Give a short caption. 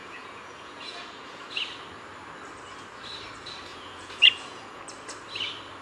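Blue-tailed bee-eater giving short, sharp chirping calls, repeated at irregular intervals, over a steady background hiss.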